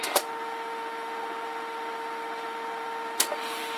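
Galaxy 98VHP radio receiver putting out a steady static hiss with a faint steady whine through its speaker. Two sharp clicks, one just after the start and one near the end.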